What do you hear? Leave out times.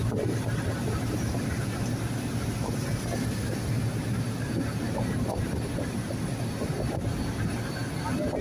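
Steady low engine and road rumble inside a moving truck's cab.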